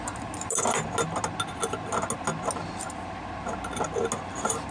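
Thin metal rods of a folding camping grill rack clicking and ticking against the crossbar as they are dropped one by one into its slots, with a louder metallic clatter about a second in.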